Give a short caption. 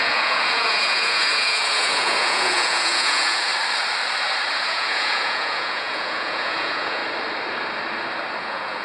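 A jet airliner on final approach passing low overhead.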